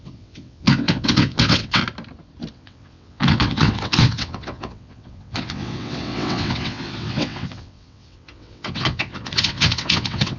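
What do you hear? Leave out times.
Hard plastic parts of a DX Zyuohger combining-robot toy clicking, snapping and rattling in bursts as they are handled and fitted together.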